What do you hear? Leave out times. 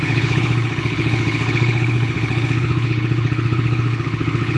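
Bajaj Dominar 400's single-cylinder engine idling steadily while it warms up after a cold start, with a jingling, clattery 'chhan-chhan' noise in it that the owner points out, its first service still due.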